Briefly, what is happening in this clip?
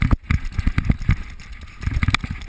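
Mountain bike descending a dirt forest trail, heard through an action camera: continuous low rumble of wind buffeting the microphone and tyres on the ground, with frequent sharp rattles and knocks as the bike goes over bumps and roots.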